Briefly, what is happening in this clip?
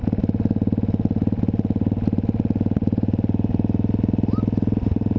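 Small single-cylinder dirt bike engine running close by, revving up and easing off several times.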